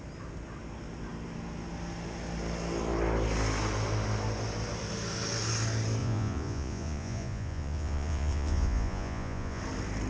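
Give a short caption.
Motor traffic passing on a road bridge.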